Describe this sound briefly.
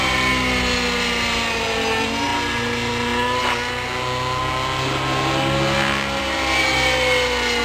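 Vibe 90 radio-controlled model helicopter in flight, its engine and rotor whine gliding up and down in pitch as it manoeuvres, with a couple of louder swells as it passes near.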